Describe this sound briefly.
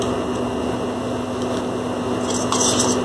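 Steady low electrical hum.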